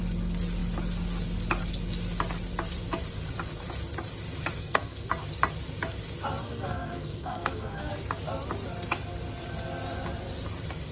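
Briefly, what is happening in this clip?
Diced bottle gourd (upo) sizzling in hot oil in a nonstick wok, with a wooden spoon scraping and tapping against the pan as it is stirred.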